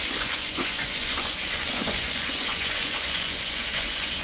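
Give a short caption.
Chicken wings sizzling steadily in hot oil in a frying pan on a gas burner. Now and then a utensil clicks against the pan as the wings are turned and lifted out.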